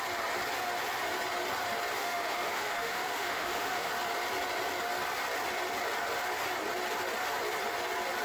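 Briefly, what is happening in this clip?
Electric stand mixer switching on and running at a steady speed with a steady motor whine, its flat beater working flour into creamed butter-and-sugar cookie dough in a steel bowl.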